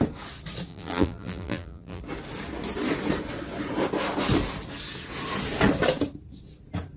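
Cardboard box being handled: its flaps rub and scrape against a fabric tool case as the case comes out, with a few sharp knocks among the rustling.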